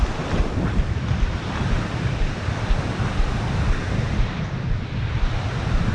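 Gusty wind buffeting the microphone in a low, uneven rumble, over the steady wash of small waves breaking on the shore.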